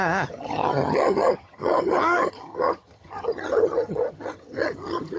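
Large shepherd dogs barking and yelping in a scuffle: a string of loud, uneven barks and higher yelps.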